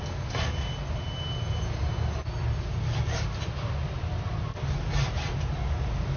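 Chef's knife slicing raw pork liver on a wooden cutting board: a few irregular scraping strokes and light taps of the blade against the board, over a steady low hum.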